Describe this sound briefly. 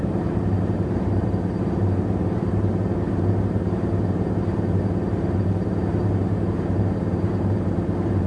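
Two front-loading washing machines, a Miele W1 and an AEG, running a wash cycle side by side: a steady motor hum as the drums turn the wet load.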